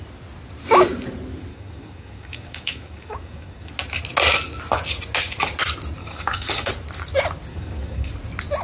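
Kakariki parakeets feeding on grated carrot from a plastic dish: irregular sharp clicks and taps of beaks and feet, the loudest a little before the middle.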